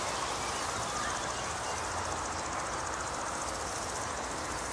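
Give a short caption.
Meadow nature ambience: a steady hiss of wind through grass.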